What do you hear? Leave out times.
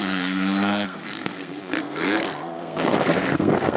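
Small-bore motocross bikes racing on a dirt track, engines revving up and dropping off again and again as the riders work through the jumps and corners.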